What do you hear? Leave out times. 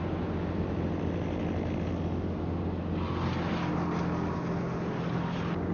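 Chainsaw cutting wood.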